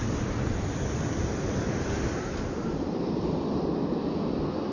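Ocean surf breaking and washing onto a sandy beach, with wind rumbling on the microphone; the higher hiss thins out about three seconds in.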